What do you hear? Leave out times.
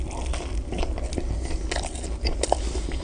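Close-miked eating: biting and chewing pizza crust, with irregular crunches and wet mouth clicks, over a steady low hum.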